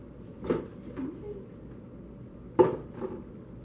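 Objects being handled and set down on a table: two sharp knocks about two seconds apart, the second louder, each followed by a smaller clatter.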